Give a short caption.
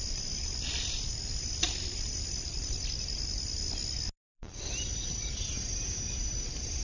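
Steady high-pitched chorus of insects.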